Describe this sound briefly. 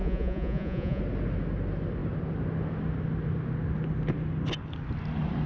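Road noise and wind rumbling over a GoPro lying on the highway surface.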